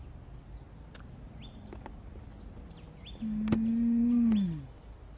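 A woman's closed-mouth "mmm" of enjoyment as she tastes a bite of fruit: one held tone a little over a second long that falls in pitch at the end. Birds chirp briefly in the background, with a few small clicks.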